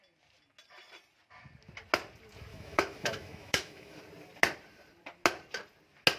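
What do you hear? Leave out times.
Sledgehammers striking a red-hot steel blade on an anvil.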